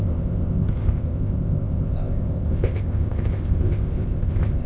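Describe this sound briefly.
Volvo double-decker bus's diesel engine running steadily with road noise, heard from inside the bus, and a few brief rattles of fittings.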